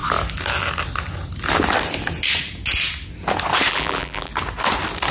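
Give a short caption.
Stiff plastic clamshell packaging crinkling and crackling in irregular bursts as it is cut along its edges with a utility knife.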